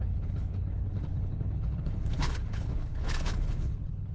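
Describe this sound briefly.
Pickup truck on a rough dirt road, heard from inside the cab: a steady low rumble of engine and tyres with scattered knocks and rattles.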